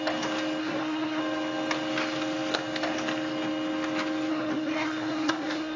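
Pantum M6559NW monochrome laser printer running an ADF copy job: a steady motor hum with several tones, broken by scattered clicks and paper rustles as the originals feed through the document feeder and the copies come out.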